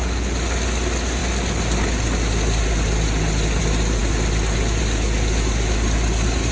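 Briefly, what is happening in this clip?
Steady rushing of a muddy stream flowing over and around rocks, with a deep low rumble underneath.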